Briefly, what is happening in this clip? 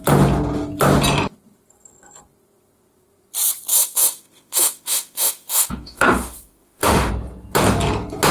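Hammer blows on steel while freeing the rusted, seized nut of a rebar cutter: groups of heavy, ringing strikes.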